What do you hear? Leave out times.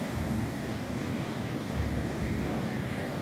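Ocean surf breaking and washing in a steady rush, mixed with wind buffeting the microphone.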